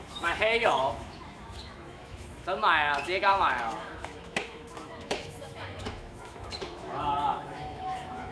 A group of students gathered noisy conversation, Sony ECM-MS907, Sony Hi-MD MZ-RH1 (SoundMap20120329- 29)